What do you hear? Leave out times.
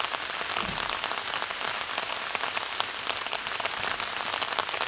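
Steady rain falling, a dense patter of drops on surfaces.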